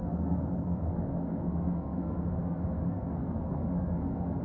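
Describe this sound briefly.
Steady low rumble of distant city traffic with a constant hum underneath, unchanging throughout.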